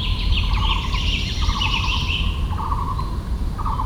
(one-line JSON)
{"title": "水上, 埔里鎮桃米里, Taiwan - in the woods", "date": "2016-04-19 06:45:00", "description": "Bird sounds, in the woods", "latitude": "23.94", "longitude": "120.92", "altitude": "542", "timezone": "Asia/Taipei"}